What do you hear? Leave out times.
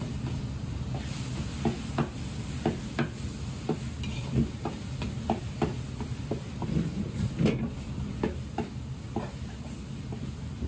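Metal ladle clinking and scraping against an iron wok as ground pork is stir-fried.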